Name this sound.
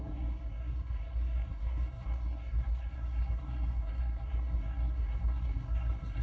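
train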